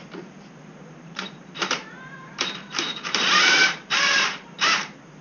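Hand tools and metal parts clicking, knocking and scraping under the hood as the intake pipe ahead of the throttle body is worked loose, with several louder scraping bursts in the second half.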